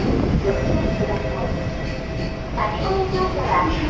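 Shinkansen platform noise: a standing N700S train's steady hum under voices on the platform, with a few words of speech near the end.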